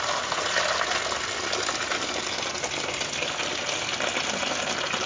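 Hot cooking water pouring in a steady stream from a tipped pot, past a metal plate held over its mouth, into a basin below: boiled manioc being drained. It starts abruptly just after the start and runs on evenly.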